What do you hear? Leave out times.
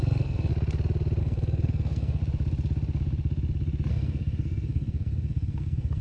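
Suzuki DR-Z400S single-cylinder four-stroke dirt bike engine running steadily under load.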